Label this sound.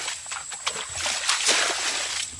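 bucket splashing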